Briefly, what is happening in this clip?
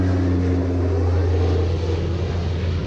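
A motor engine drones steadily, its pitch sinking slightly.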